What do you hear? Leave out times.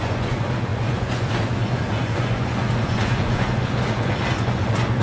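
Freight train of tank wagons rolling past, wheels clicking over the rail joints, the clatter thinning out as the last wagons draw away.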